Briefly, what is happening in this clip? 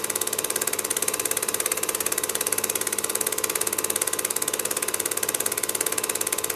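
Cine film projector running steadily: an even mechanical whirr with constant hum tones and hiss, the sound of the film being run off for transfer.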